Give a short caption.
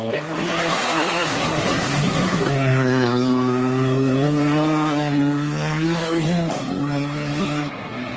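Rally car engines revving hard and changing gear as the cars race past at speed, pitch climbing and dropping with each shift. Several passes follow one another.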